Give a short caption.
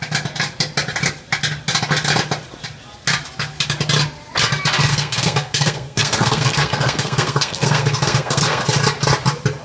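Roosevelt Popper kettle popcorn machine in full pop: a dense, continuous crackle of kernels bursting in the hot kettle, over the steady low hum of its stirring motor.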